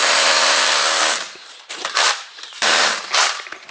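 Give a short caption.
A power tool run by builders working on a brick doorway.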